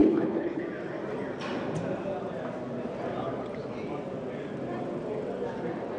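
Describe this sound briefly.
Horses stepping and shifting on soft arena dirt, faint hoof steps over a low steady background.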